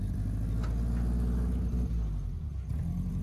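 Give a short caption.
Turbocharged Mk1 Ford Fiesta engine running on the road through its newly made full exhaust system.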